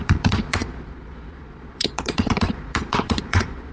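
Computer keyboard typing in two quick runs of keystrokes, the first in the opening second and the second starting about two seconds in, with a short pause between.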